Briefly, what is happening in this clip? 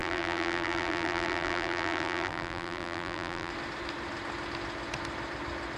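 Danish-built IC3 Flexliner diesel trainset idling: a steady engine hum with a constant drone.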